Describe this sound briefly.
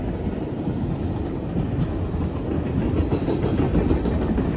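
Tank cars and covered hoppers of a CN freight train rolling past at close range, their steel wheels clattering steadily on the rails.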